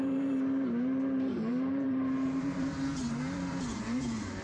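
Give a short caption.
Two-stroke mountain snowmobile engine running hard at high revs, its pitch dipping and climbing again and again as the throttle is worked.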